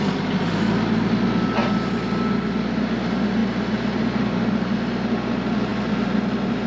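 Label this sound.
tractor engine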